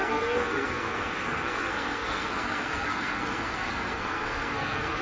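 Steady background noise with no distinct event, and a faint short call near the start.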